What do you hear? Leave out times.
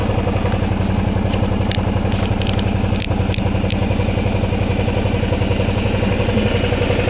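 Motorcycle engine idling steadily.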